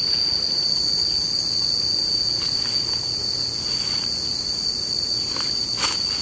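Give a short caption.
Steady, high-pitched drone of insects in the forest, with scattered crackles and snaps of footsteps through dry leaf litter and brush.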